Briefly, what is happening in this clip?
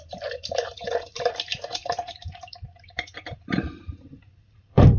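Lager poured from a bottle into a glass tankard, glugging and fizzing as the glass fills.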